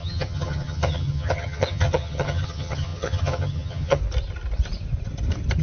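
Irregular light clicks and knocks over a steady low rumble of wind on the microphone.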